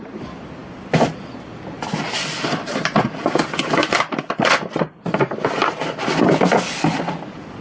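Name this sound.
paper bag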